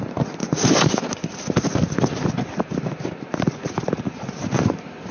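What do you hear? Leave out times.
Irregular knocks, clicks and rustles of a person moving about and handling equipment.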